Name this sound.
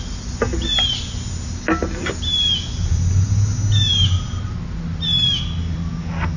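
bird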